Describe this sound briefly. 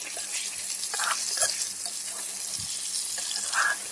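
Whole fish slow-frying in mustard oil in an aluminium wok.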